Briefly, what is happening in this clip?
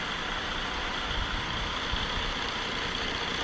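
Mercedes-Benz OM-460LA inline-six turbo diesel idling steadily on a test stand, with occasional louder low bumps.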